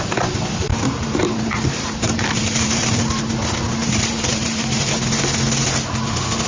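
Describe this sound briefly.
Plastic food tub's lid being pressed shut, a series of sharp snaps and clicks.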